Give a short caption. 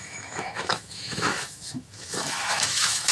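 Steel garden spade driven into soil underfoot and levering up clods: irregular crunching, scraping and tearing of earth and grass roots.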